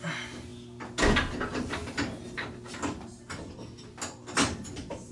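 Irregular metallic knocks and clicks of a hand tool working on the copper main water line and its valve, with one loud knock about half a second in.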